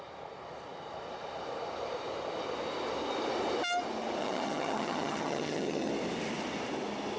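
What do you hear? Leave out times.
Yellow track maintenance vehicle running along the rails, its engine and wheel noise growing louder as it approaches.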